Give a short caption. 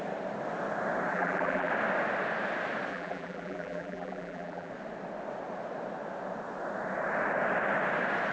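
Ocean waves breaking on a shore.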